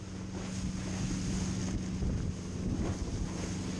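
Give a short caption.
Wind buffeting the microphone over rushing water and spray from a wakeboard being towed across a boat's wake.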